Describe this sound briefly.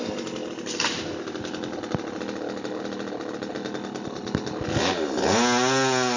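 Top-handle chainsaw running.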